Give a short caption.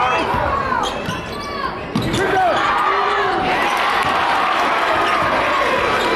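Basketball dribbled on a hardwood gym floor, with sneakers squeaking in short, bending chirps, over the steady chatter and calls of a crowd in a large hall.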